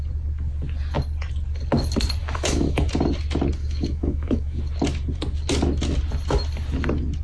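A cat rolling and rubbing on a plush-covered cat-tree perch under the effect of catnip spray: irregular scratchy rustles and small clicks of claws and fur catching the fabric, densest from about one and a half seconds in to near the end, over a low steady hum.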